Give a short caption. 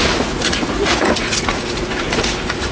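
Hands working wires and a small circuit board on a LiPo battery pack over cardboard: scattered light clicks, taps and rustles.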